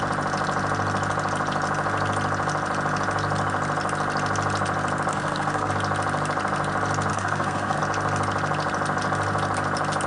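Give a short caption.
Steady hum of a small motor, such as a pump or fan, with many steady tones and a slow, regular wavering in its low end.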